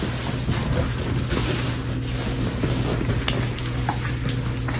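Soft pattering and scuffling of a puppy's and a kitten's paws and claws on a tile floor, with a few faint clicks.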